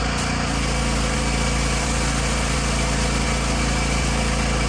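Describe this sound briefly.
Gas pressure washer's small engine running steadily, with the hiss of its high-pressure spray.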